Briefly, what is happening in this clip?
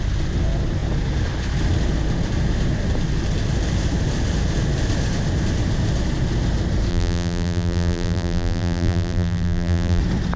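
Piper J-3 Cub's engine running at low power, heard from inside the cabin with heavy wind noise on the microphone, during the landing approach onto a grass strip.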